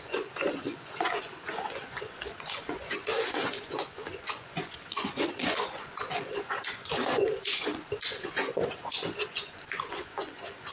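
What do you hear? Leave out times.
Close-up chewing and wet mouth smacks of someone eating chicken and white rice by hand, a steady run of irregular clicks with a few louder smacks.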